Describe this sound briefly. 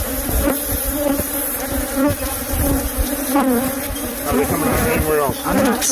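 Dense buzzing of a disturbed colony of Africanized honey bees swarming close around the microphone, single bees rising and falling in pitch as they fly past, with occasional sharp knocks.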